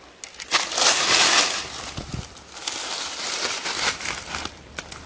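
A knife scraping and trimming the soil-covered base of a Caesar's mushroom (Amanita caesarea) stem, with rustling as it is handled: a louder scratchy stretch about half a second in, another around two and a half seconds in, and a few light clicks.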